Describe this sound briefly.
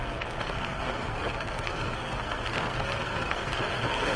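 A car driving slowly in heavy rain, heard from inside the cabin: a steady hiss of rain on the glass and body and tyres on the wet road, over a low engine hum.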